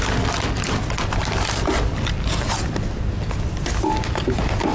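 Fabric rustling and crinkling as clothes are folded and packed into a suitcase, with a few light knocks about four seconds in, like wooden hangers being handled.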